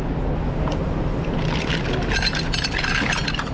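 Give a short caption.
Mussel shells clattering and clinking as they are tipped out of a stainless steel saucepan onto ceramic plates, in several runs of clinks.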